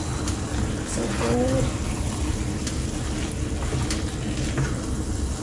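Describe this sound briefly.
Ground beef cooking in its juices in a stainless steel skillet, with a faint steady sizzle. A wooden spoon stirs it, giving a few scattered scrapes and taps against the pan.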